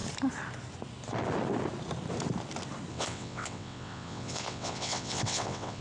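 Scissors snipping through folded paper: a few faint, scattered snips and clicks, with paper rustling as the sheet is handled.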